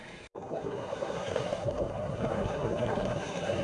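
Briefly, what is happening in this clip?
Muffled underwater noise heard through a dive camera's housing: a steady murky rumble.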